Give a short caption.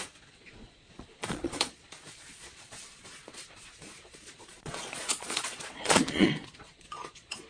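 Close-miked eating sounds.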